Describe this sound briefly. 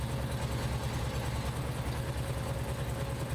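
Air-cooled 36-horsepower VW flat-four engine idling steadily with no load.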